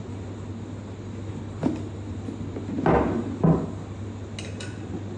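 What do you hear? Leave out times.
A cardboard product box handled on a wooden tabletop: four separate knocks and thuds as it is shifted and set down.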